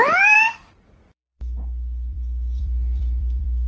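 A cat gives one meow, rising steeply in pitch and lasting under a second. After a short gap, a steady low hum sets in.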